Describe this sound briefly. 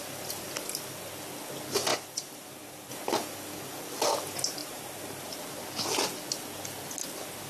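A cat pawing, clawing and biting at a sheet of kitchen roll: faint, irregular short crackles and clicks of paper being scrunched and torn, about ten in all.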